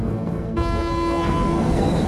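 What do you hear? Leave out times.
Electric commuter train running with a steady rumble.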